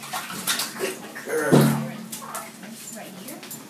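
A small dog whimpering while it is lifted wet out of a bathtub in a towel, with scattered knocks and scrabbling. A louder, low vocal sound comes a little under two seconds in.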